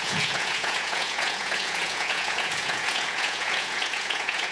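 Congregation applauding: many hands clapping steadily together.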